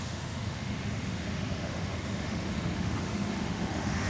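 Fire engines running steadily at the scene, a low diesel rumble with a steady hum. Near the end a higher steady whine joins in.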